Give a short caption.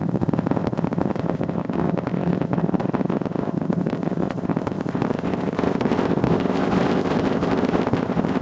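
Wind rushing in through an open car window and buffeting the microphone, mixed with the road noise of the moving car.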